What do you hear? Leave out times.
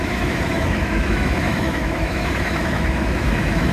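A GWR Hitachi Intercity Express Train passing close by on the sea-wall line.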